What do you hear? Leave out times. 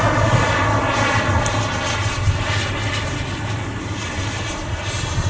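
Radio-controlled model airplane flying overhead.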